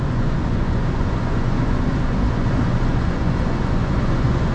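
Cabin noise of a 1988 Mercedes 260E W124 accelerating at about 170–180 km/h, its 2.6-litre straight-six drone blended with steady wind and tyre noise.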